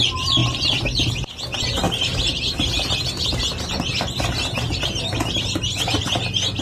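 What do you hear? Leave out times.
A brood of newly hatched chicks peeping continuously.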